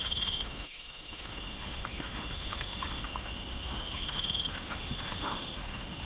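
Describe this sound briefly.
Night insects chirping in a regular pulsing pattern, with scattered small rustles and clicks from wild boar and piglets rooting and feeding in the leaf litter.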